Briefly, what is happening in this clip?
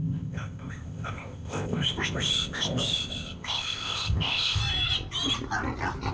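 Berkshire–Yorkshire cross piglets squealing and grunting as they are handled and loaded into a livestock trailer.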